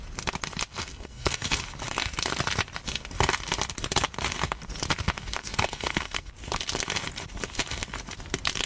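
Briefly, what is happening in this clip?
Blocks of magnesium carbonate gym chalk squeezed and crushed by hand, crunching and crackling without a break as they crumble into chunks and powder, with the paper wrapping crinkling.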